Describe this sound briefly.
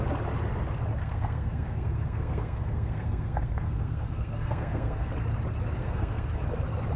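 A steady low hum under the wash of water around a small boat on the sea.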